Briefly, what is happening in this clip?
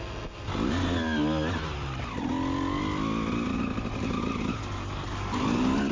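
1999 Honda CR250R two-stroke dirt bike engine being ridden hard, revving up and dropping back again and again as the throttle is worked and gears are changed.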